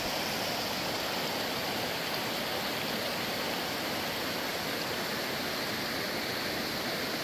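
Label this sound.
stream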